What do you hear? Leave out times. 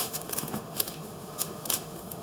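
Light, scattered clicks and taps from handling a steel tape measure against a glass subway tile, over a quiet background hiss.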